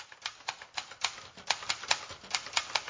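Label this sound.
typewriter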